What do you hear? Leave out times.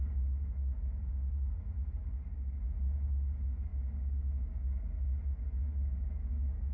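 Deep, steady rumble of a rocket launch on a launch-film soundtrack, with most of its weight in the low bass and a fainter rushing noise above it.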